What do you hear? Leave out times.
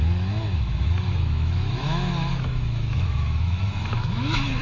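Motorcycle engine running and revving, its pitch rising and falling.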